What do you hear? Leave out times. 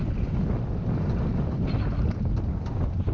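Wind rushing over the microphone and water rushing along the hull of a sailboat under sail, a loud steady roar.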